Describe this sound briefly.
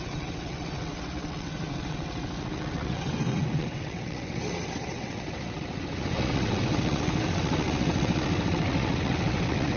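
Homemade band sawmill running steadily while its blade saws through a teak log.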